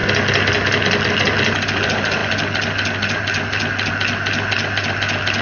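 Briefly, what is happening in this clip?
Miniature twin-piston toy steam engine running on steam from its meths-fired boiler, ticking in a rapid, even mechanical rhythm.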